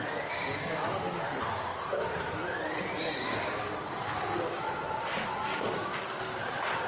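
Several electric RC off-road racing cars running on the track, their motors whining high and rising and falling in pitch as they speed up and slow down, several at once. A few sharp knocks come about five and a half and six and a half seconds in.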